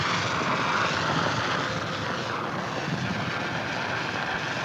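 De Havilland Beaver propeller plane's engine droning in a steady roar as it drops water on a forest fire.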